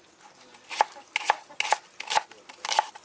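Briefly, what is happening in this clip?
Cleaver chopping a red onion on a plastic cutting board.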